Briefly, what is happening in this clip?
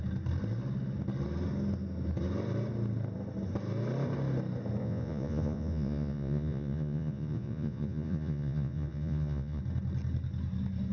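Subaru 1.8-litre turbo flat-four running through a cat-deleted, dual-exit 3-inch exhaust.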